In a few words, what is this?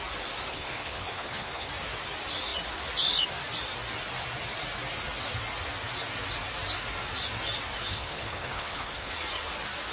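cricket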